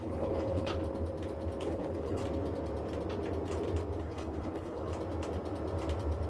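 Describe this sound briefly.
Rhaetian Railway train running on the Bernina line, a steady rumble of wheels on rails with scattered clicks.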